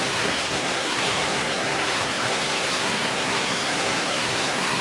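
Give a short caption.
Steady rushing wind noise on the onboard camera microphone of a Mini Talon fixed-wing FPV plane in flight.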